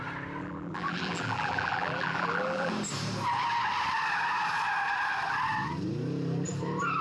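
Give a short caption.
Subaru Impreza GT's turbocharged flat-four engine revving hard, its pitch rising and falling over and over through gear changes and lifts. The tyres squeal and scrabble in repeated bursts as the car slides sideways through tight corners on dusty tarmac.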